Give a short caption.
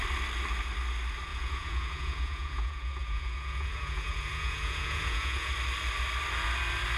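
Ginetta G20 race car's four-cylinder engine heard from the open cockpit at track speed, the revs climbing through the gears and dropping on lifts several times, under a steady heavy rush of wind on the microphone.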